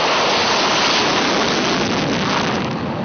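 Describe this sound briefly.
F-16 fighter jet's single afterburning turbofan engine at full thrust on its takeoff run, a loud rushing jet noise.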